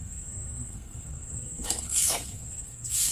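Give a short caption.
Insects chirring steadily in a high, pulsing tone over a low rumble.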